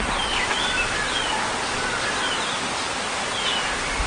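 Small birds chirping in the background: short, high chirps repeating every second or so over faint outdoor ambience.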